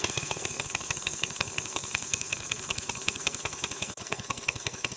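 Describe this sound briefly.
Model steam engine running on compressed air, with a rapid, even chuffing of exhaust beats while its speed is held by a working Watt centrifugal governor.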